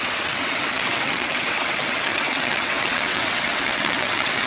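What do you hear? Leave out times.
A small brook fed by groundwater welling up to the surface after heavy winter rain, with water spilling down a little step over mossy rock.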